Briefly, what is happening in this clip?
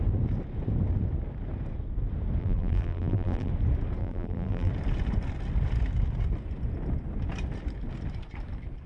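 Mountain bike ridden fast down a dirt trail, heard from a helmet-mounted microphone: steady wind buffeting with the tyres rumbling and crunching over dirt and stones, and many small knocks and rattles.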